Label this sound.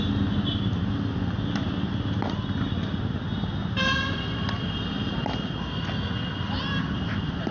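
cricket bat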